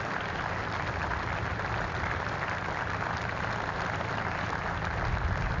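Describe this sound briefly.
Stadium crowd applauding steadily in a minute's applause.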